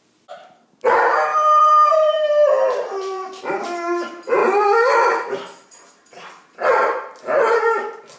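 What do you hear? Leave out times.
German Shepherd howling: a long string of loud howls, one after another with short breaks, each rising and falling in pitch.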